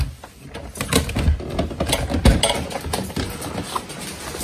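A doorknob turning and a door opening, then bags and coat fabric rustling close to the microphone, with scattered clicks and knocks and one heavy thump about halfway through.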